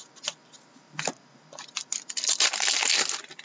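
Hockey trading cards being handled and flipped through by hand: a series of light card snaps and clicks, then about a second of dense rustling as the cards slide against each other near the end.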